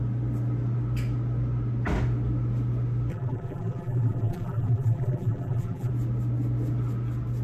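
A plastic seasoning bottle being opened: one sharp click of its cap about two seconds in, with a fainter click a second before, over a steady low hum.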